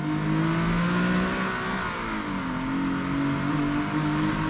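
Nissan Skyline V36 sedan's 3.7-litre V6 running at steady throttle on the move, its note dipping in pitch about two seconds in and coming back up, over road noise.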